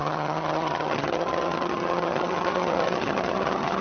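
Car engine running steadily under load, its pitch climbing slowly, with a gear change about a second in and another about three seconds in.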